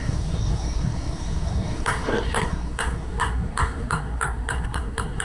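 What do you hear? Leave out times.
A small hard object dropped and bouncing to rest on the floor.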